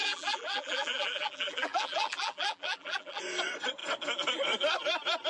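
Several people laughing hard together, overlapping fits of laughter in quick, breathy bursts.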